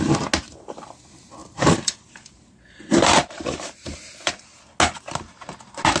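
A plastic DVD case being handled and opened: a run of separate rustles, clicks and knocks, the loudest about three seconds in.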